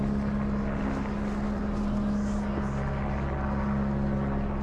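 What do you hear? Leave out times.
A motor running steadily, a low even hum held on two pitches, over street background noise.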